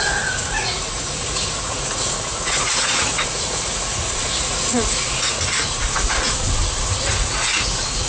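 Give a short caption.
Scattered clinks of dishes and pans.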